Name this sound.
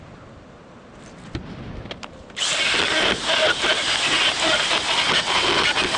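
welder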